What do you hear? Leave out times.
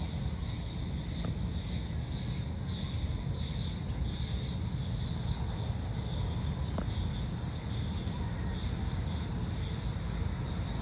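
Evening outdoor ambience: insects chirring steadily in a high, faintly pulsing chorus over a constant low rumble.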